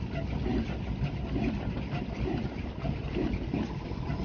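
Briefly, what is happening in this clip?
1905 Hornsby-Akroyd 6.5 hp hot bulb oil engine, a slow single-cylinder horizontal engine, running steadily with a slow, even beat.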